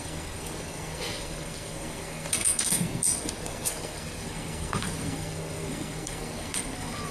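Hard plastic clicks and clatter from a National 12V cordless drill and its battery pack being handled: a quick cluster of sharp knocks about two and a half seconds in, then single clicks now and then.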